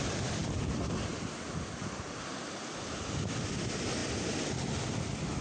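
Small sea waves washing up over a fine-pebble shore, the foam hissing as each wash swells, once at the start and again about three and a half seconds in, with wind buffeting the microphone.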